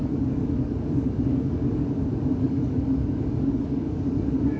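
Cabin of a Class 360 electric multiple unit standing at the platform: a steady low hum from the train's onboard equipment, with no movement or wheel noise.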